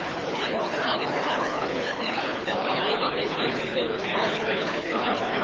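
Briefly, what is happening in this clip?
Crowd chatter: many people talking at once, with no single voice standing out.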